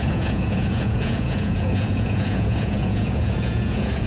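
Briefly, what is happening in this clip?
Classic cars and pickup trucks cruising slowly past one after another, their engines running in a steady low rumble.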